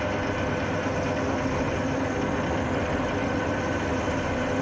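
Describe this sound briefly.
Hafco AL-320G metal lathe switched on and running steadily, its chuck spinning at about 300 rpm with a constant motor-and-gearbox hum.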